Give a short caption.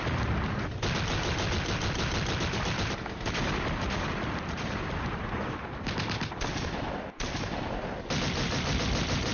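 Machine-gun fire in long, very rapid bursts, loud and nearly continuous, with several abrupt cuts between passages of battle sound.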